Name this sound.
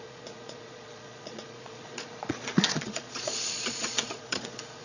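clicking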